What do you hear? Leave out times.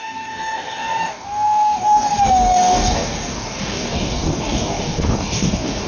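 WAP7 electric locomotive's two-tone horn blaring as it approaches at speed.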